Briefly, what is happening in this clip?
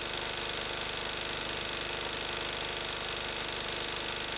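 1994 Lister Petter AD1 single-cylinder air-cooled diesel engine running steadily at its governed 3000 rpm, driving a Markon 5 kVA alternator. The note stays even, with no change in speed.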